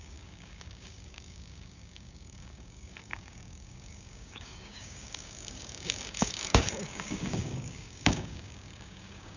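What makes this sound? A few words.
bicycle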